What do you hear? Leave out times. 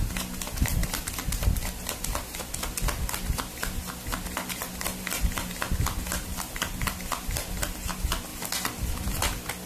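Deck of tarot cards being shuffled by hand.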